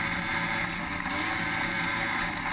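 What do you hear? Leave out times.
Sand rail engine running hard across the dunes, its pitch dropping and climbing again several times as the throttle is eased and reapplied.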